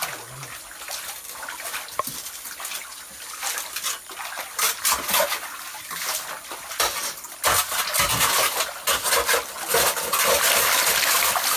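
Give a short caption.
Muddy water splashing and sloshing as people wade and work by hand in a flooded dig pit, with scattered knocks.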